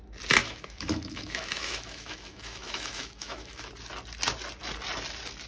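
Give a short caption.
Plastic courier mailer bag crinkling and tearing as it is slit open with a snap-off utility knife and pulled apart by hand.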